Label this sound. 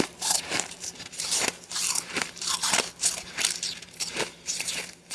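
ice chewing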